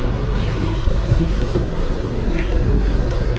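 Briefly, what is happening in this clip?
Belgian Railways Class 96 (AM96) electric multiple unit heard from inside the carriage while running: a steady low rumble from the wheels and track, a constant hum, and occasional light clicks and rattles.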